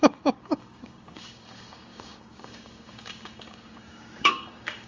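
Steel wrench clinking against the loader valve's hydraulic hose fittings as the lines are loosened: four quick ringing clinks right at the start, then a louder one and a lighter one about four and a half seconds in.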